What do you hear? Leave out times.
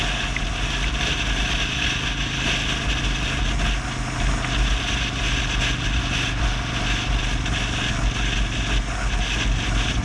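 Motorcycle engine running steadily at road speed, heard from the handlebars with wind rush and road noise.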